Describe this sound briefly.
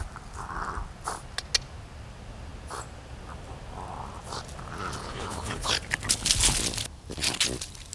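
A French bulldog playing with a ball in dry leaves and grass right by the microphone: irregular crunching and rustling of leaves, with the dog's own grunting noises.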